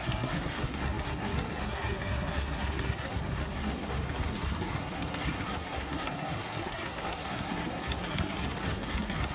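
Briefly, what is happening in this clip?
Pakistan Railways diesel locomotive running steadily as it hauls a passenger train slowly out of the station, its low engine hum over the rumble of the coaches on the rails.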